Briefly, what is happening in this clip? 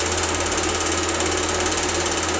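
Cine film projector running steadily, its motor and film-advance mechanism making a constant mechanical whirr.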